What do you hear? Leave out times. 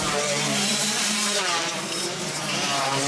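Small two-stroke youth motocross bikes running on a dirt track: several engines rev up and down, their pitch rising and falling, as the bikes accelerate, shift and pass.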